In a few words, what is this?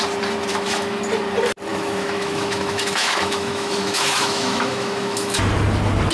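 carpet tool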